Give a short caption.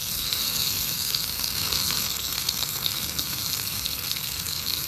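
Food sizzling as it fries.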